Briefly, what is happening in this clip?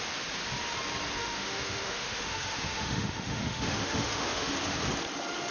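Creek water rushing and cascading over rock ledges: a steady, even rush.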